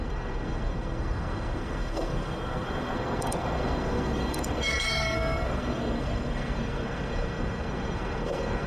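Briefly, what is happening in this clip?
Downtown street traffic heard from a moving motorcycle: a steady rush of engines and road noise.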